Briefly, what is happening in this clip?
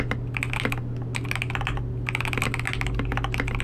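Fast, continuous typing on a KBD67Lite 65% custom mechanical keyboard with lubed ThicThock Marshmallow switches on a polycarbonate plate and PBT KAT-profile keycaps. The keystrokes are deep and thocky, with a few brief pauses.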